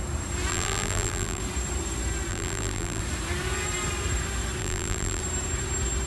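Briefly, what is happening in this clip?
Graupner Alpha 250 racing quadcopter's brushless motors and propellers buzzing as it flies.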